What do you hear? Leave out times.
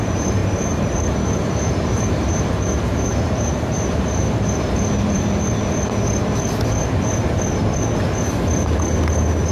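A cricket chirping steadily, a long even run of short high chirps, over a low steady background hum.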